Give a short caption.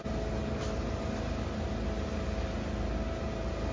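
Motorboat engine running steadily at speed, with the stern wave churning and rushing behind the boat.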